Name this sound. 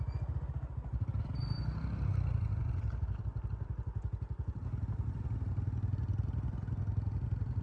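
vehicle engine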